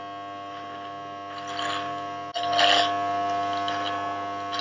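Electric hair clippers running with a steady buzz while trimming the hair at the side of the head, getting louder about halfway through.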